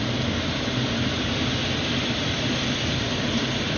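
Steady rushing drone with a low hum from a running kitchen appliance, unchanged throughout.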